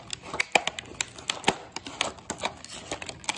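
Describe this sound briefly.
Cardboard and plastic toy packaging being handled and pulled apart: irregular rustling, crinkling and clicking.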